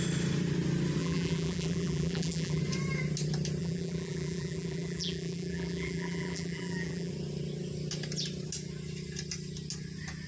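A small engine running steadily at one pitch, slowly fading and dying away near the end, with a few light clicks of parts being handled.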